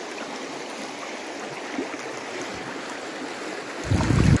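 Steady rush of river current running over a shallow riffle, with a brief loud low rumble about four seconds in.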